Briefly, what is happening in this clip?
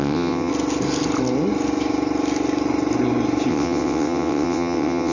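A steady machine hum.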